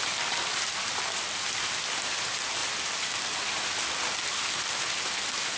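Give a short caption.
Steady rain falling, an even high hiss with now and then a single louder drop ticking out of it.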